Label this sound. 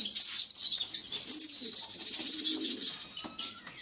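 pigeon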